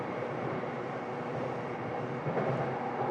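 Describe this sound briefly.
Steady running noise of a JR East E233 series electric multiple unit, heard from inside a motor car: a constant hum with a few faint clicks.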